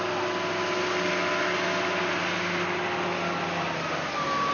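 An engine running steadily: a loud, even hiss with several steady hum tones and no change in speed.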